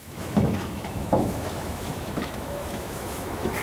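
Wind buffeting the microphone: a steady low rumble, with two heavier thumps about half a second and one and a half seconds in.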